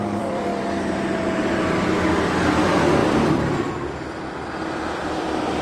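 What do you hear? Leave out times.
Diesel engines of Mercedes-Benz MB trac tractors running as the tractors drive past one after another.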